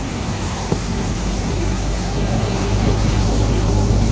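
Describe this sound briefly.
Coach bus driving through floodwater close by.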